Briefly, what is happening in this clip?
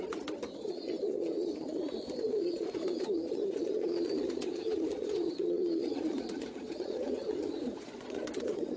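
A flock of Birmingham Roller pigeons cooing continuously in a small wooden loft, many birds overlapping into a steady warbling chorus, with scattered short clicks and rustles.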